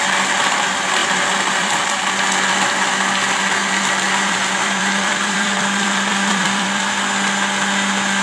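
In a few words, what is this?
blender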